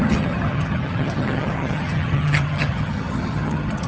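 An engine running steadily with a low, even hum, with a few scattered light clicks over it.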